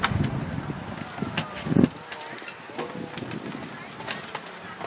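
Hoofbeats of a horse cantering on sand arena footing after landing from a fence, with a dull thump about two seconds in, the loudest sound, over a background of distant voices.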